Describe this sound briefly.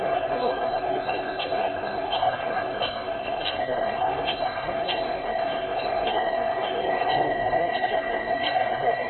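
Waterhole ambience at dusk: a chorus of small animals calling in short repeated chirps over a steady drone.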